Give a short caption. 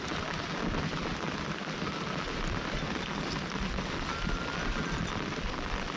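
Steady rain falling, with a constant hiss dotted with many small drop impacts.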